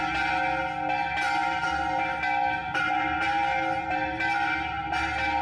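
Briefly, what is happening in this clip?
Church bells ringing a fast peal.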